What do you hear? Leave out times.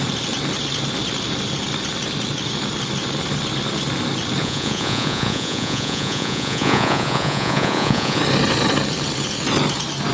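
Gas burner flame burning steadily, a continuous rushing noise with a faint high whistle and a few brief surges, as it fires a platinum overglaze onto a ceramic bowl.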